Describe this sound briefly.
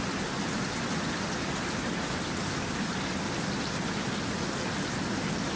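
Steady rain falling, an even hiss of many drops that goes on without a break.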